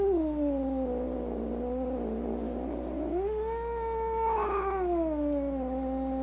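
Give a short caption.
A cat yowling: two long caterwauls, each sliding down in pitch.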